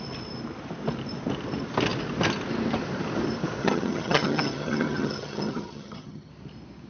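Electric interurban car No. 20 rolling past at low speed: a rumble of wheels on rail that builds and then fades, with the wheels clicking over rail joints in pairs, and a faint high steady whine.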